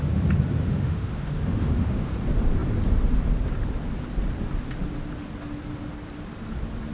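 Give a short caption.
Steady rain falling with rolls of thunder.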